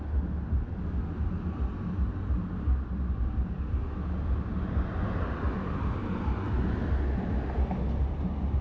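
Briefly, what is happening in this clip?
Wind rumbling over a handlebar-mounted GoPro's microphone as a road bicycle rolls along, with tyre and road noise underneath.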